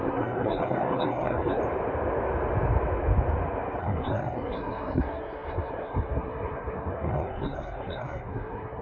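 Distant train running along the hillside line, a steady rumble that slowly fades as it draws away. Small birds chirp in short groups of high notes three times over it, and there is a single sharp click about halfway through.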